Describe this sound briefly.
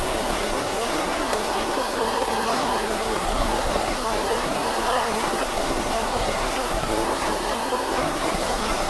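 Eel River running steadily over shallow gravel riffles, a constant rushing of water. Wind on the microphone adds a low rumble now and then.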